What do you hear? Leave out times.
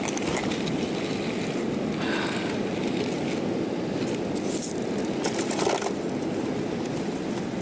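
Steady rushing of surf and wind on a rocky shoreline, with a few short knocks.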